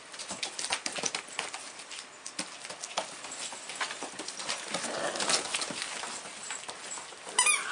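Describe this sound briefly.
Several puppies playing on a hard floor: paws scrabbling and clicking, with occasional puppy yips and growls.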